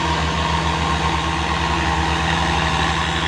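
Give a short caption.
Heavy diesel trucks passing close by, their engines running steadily.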